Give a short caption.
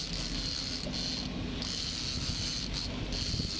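Steady rushing noise of a fishing boat under way: the engine running, with wind and waves washing past the hull.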